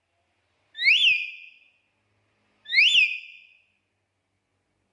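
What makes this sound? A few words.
lory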